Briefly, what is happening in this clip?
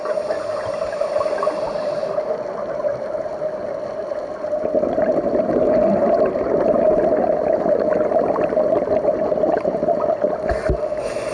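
Underwater recording from a scuba diver's camera.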